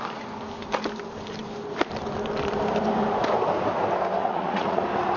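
Footsteps on loose volcanic rock and gravel, with a few sharp scuffs. From about two seconds in, a steady rushing noise with a low hum under it takes over and stays.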